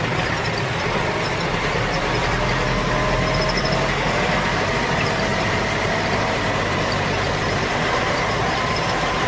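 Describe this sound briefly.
Large truck engine running steadily as the truck drives.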